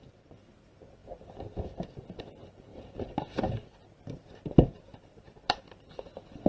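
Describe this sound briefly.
Hands handling and opening a cardboard Pokémon card prerelease kit box: scattered taps and knocks as the box is turned, set down and its sleeve slid off.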